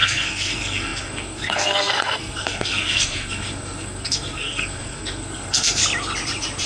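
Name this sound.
budgie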